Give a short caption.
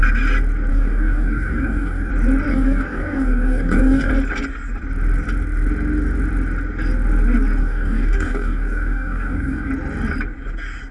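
ATV engine running under changing throttle over rough ground, its revs rising and falling.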